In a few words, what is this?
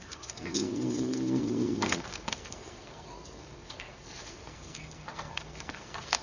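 cat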